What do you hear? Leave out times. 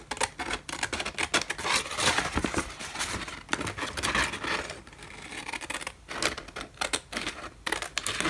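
Scissors cutting through a sheet of painted paper: long runs of quick snips, pausing briefly a couple of times, with the paper crinkling as it is turned.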